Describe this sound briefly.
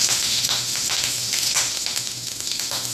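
Breadcrumb-coated potato, rice and egg kebabs deep-frying in hot oil in a frying pan over a medium flame: a steady sizzle with frequent sharp crackles.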